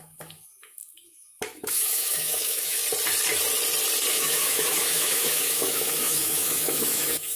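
Ginger-garlic paste sizzling in hot oil in a clay handi. The sizzle starts suddenly about one and a half seconds in, holds steady and loud, and eases a little near the end.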